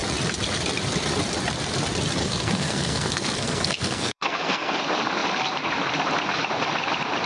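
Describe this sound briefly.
Heavy hailstorm: hail and rain coming down hard in a dense, steady patter.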